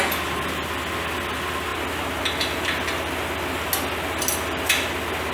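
Old International Harvester diesel tractor engine idling steadily, with a handful of sharp clicks and clinks as the wood chipper's PTO shaft and hitch pins are handled, a cluster near the middle and single ones about three and a half and four and a half seconds in.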